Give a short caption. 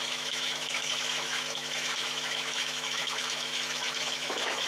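Steady hiss like running water over a low, even electrical hum.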